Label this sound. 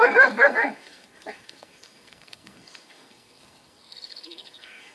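dog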